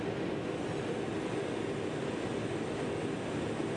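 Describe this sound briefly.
Steady cleanroom air-handling noise, an even hiss and hum that does not change.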